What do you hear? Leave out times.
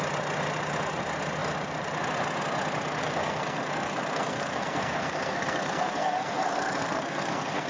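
D13E diesel locomotive's engine running with a steady low hum as it hauls its train past.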